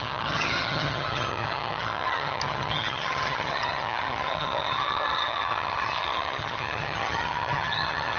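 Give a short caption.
A volleyball being hit and bouncing during rallies on an indoor court, a few sharp impacts standing out over steady chatter and calls from many players and spectators in a large, echoing hall.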